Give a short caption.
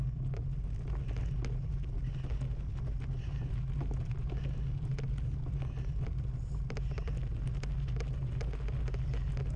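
Steady low wind rumble buffeting the microphone of a bicycle-mounted camera as it rolls over gravel and grass, with tyre noise and frequent small rattles and clicks from the bike over bumps.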